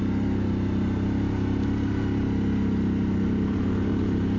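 CFMoto 1000 ATV's V-twin engine running at a steady speed while riding.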